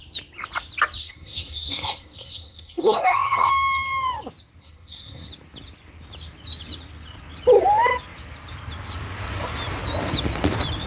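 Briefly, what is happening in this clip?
Domestic chickens: chicks peeping high and almost without a break, and hens giving short clucks.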